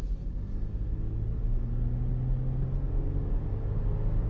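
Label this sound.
SUV engine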